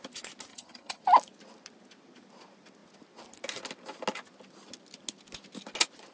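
Plastic Lego bricks clicking and rattling faintly as hands press pieces onto a model, with one sharper click about a second in.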